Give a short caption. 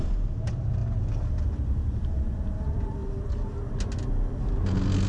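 2017 BMW Alpina B7's twin-turbo V8 under hard driving on a race track, its note falling and rising as the car brakes for corners and accelerates out of them, over a steady rush of tyre and wind noise.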